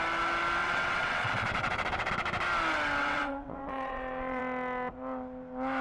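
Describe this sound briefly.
Toyota Camry V6 with a straight-pipe exhaust under hard acceleration: four full-throttle pulls, each rising in pitch, with the engine note dropping and quieting between them as the throttle is lifted and gears change.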